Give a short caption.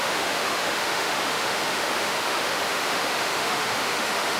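Very heavy rain pouring down in a steady hiss.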